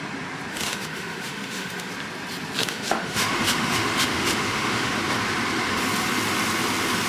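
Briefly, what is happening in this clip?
A few scattered knocks of a knife chopping onion on a wooden chopping board.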